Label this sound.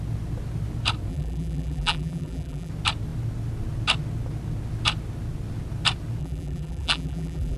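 clock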